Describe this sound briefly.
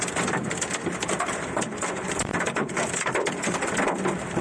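Hail mixed with rain hitting the car's roof and windshield, heard from inside the cabin as a dense, continuous patter of sharp hits.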